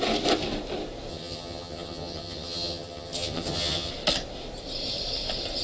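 A few sparse computer keyboard and mouse clicks as code is selected and deleted in a text editor, over faint steady room noise.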